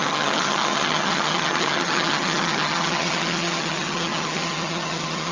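Steady mechanical hum and drone of the Ringling Bros. and Barnum & Bailey circus train's passenger cars rolling slowly past.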